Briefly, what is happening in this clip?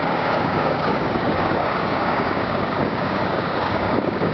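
KamAZ truck's V8 diesel engine running hard as the truck ploughs through deep snow, with wind buffeting the microphone.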